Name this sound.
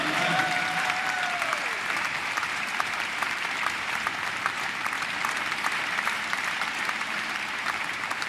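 applause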